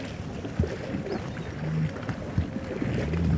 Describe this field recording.
Cattle is drinking and swimming while it’s hot in the desert of Arizona, in the area of Arivaca. Recorded by a Sound Devices MixPre6, With a ORTF Schoeps Setup CCM4 x 2 in a windscreen by Cinela, Sound Ref: AZ210816T001, Recorded on 16th of August 2021, GPS: 31.661166, -111.165792